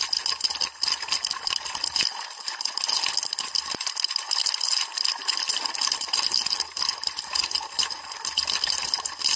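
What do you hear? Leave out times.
A small waterfall in a mountain stream pouring straight onto the camera, heard up close as steady, dense splashing and crackling, mostly high-pitched with little low rumble.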